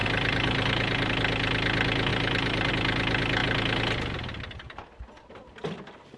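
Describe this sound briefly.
Kioti compact tractor's diesel engine idling after an oil and filter change, run briefly so the fresh oil fills the new filter.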